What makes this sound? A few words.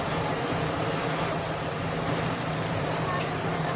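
road traffic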